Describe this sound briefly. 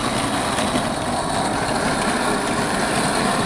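Model Class 37 locomotive running along the track pulling a heavy track cleaning wagon: a steady motor hum and wheel noise, growing slowly louder. The loco is running slowly on dirty track.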